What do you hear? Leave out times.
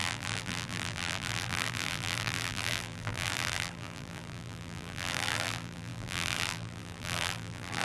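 A t-shirt rag rubbing back and forth over a sanded bare-wood tabletop, wiping back a wet whitewash of water and white paint.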